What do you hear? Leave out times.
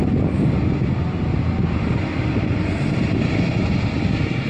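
Doosan crawler excavator's diesel engine running steadily under load while the machine works its boom and bucket.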